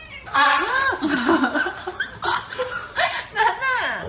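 A kitten meowing: a series of short, high calls that rise and fall in pitch, starting about half a second in.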